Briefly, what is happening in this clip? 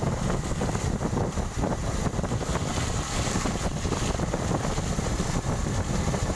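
Steady wind rush buffeting the microphone of a moving motorcycle, with the low running noise of the ride underneath.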